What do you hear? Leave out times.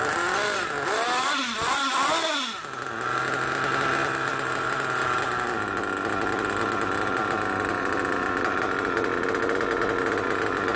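Small two-stroke nitro glow engine of an RC car firing in a few short bursts.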